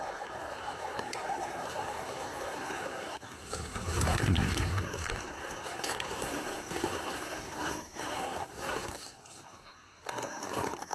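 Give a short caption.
Radio-control 4x4 crawler driving through a shallow, icy creek: the whine of its dual brushed electric motors, with water splashing and ice crackling under the tyres.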